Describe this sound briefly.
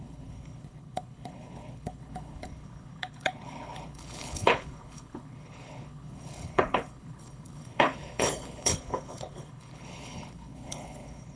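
Glass and metal clinking and scraping: a small glass beaker tapped against the mouth of a glass jar and a metal rod scraping and knocking inside the beaker as white powder is tapped out. Irregular sharp clinks with short scrapes between them.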